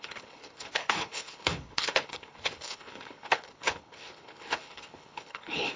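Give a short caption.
Irregular plastic clicks and clacks of a Sky+ HD receiver's plastic outer cover being handled and pressed onto its clip tabs, with several sharper knocks among them.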